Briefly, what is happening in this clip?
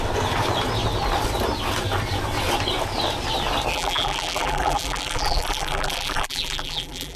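Chickens calling, with a steady run of many short high cheeps and clucks and bursts of wing flapping.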